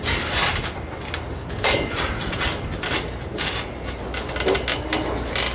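Scattered soft thuds and rustles of someone stepping about barefoot on a trampoline mat and handling the safety net and its pole.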